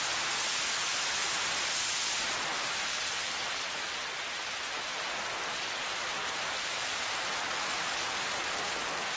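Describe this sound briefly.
Airflow rushing over the onboard camera of an FPV Raptor model plane in flight, mixed with its electric pusher motor and propeller.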